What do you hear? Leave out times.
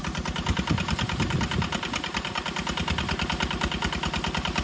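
An engine running steadily with a fast, even pulse.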